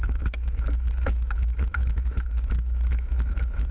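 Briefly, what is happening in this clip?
A mountain bike riding a dirt singletrack.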